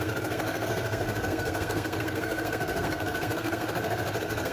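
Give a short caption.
Domestic electric sewing machine stitching at a steady fast speed, a rapid even needle rhythm over a steady motor whine, as it runs several rows of stitches over the folded end of an elastic band to anchor it firmly.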